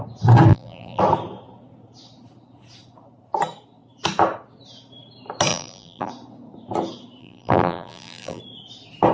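Metal espresso brewer parts and a glass jug being handled and set down on a table: a string of irregular clinks and knocks.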